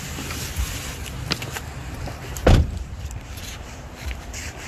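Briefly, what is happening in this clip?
A few sharp thumps over a steady low rumble.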